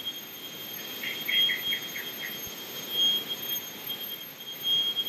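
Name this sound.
high tone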